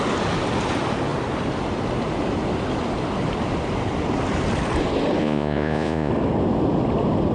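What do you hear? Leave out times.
Ocean surf washing onto a beach, with wind buffeting the microphone.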